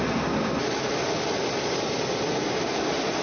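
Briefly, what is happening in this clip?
Flame-spray powder-coating gun running, giving a steady rushing hiss from its burning gas jet.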